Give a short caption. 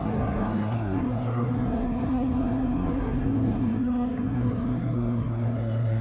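BMW E46 330's straight-six engine running under load inside the car's cabin while lapping. The engine note drifts slowly up and down.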